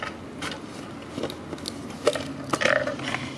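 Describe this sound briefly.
Baby macaque chewing food, with scattered small crunching and smacking clicks.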